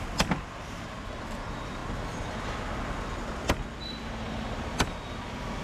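Machete chopping into a green coconut: four sharp chops, a quick pair near the start, then two more a little over a second apart later on. Steady road traffic runs underneath.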